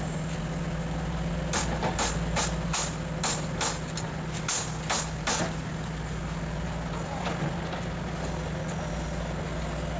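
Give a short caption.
Tatsuo JP75-8 mini excavator's Yanmar four-stroke inline diesel running steadily as it digs mud.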